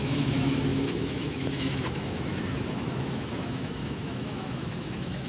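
High-pressure washer running with a steady low hum, its water jet hissing as it sprays onto the tractor's bodywork.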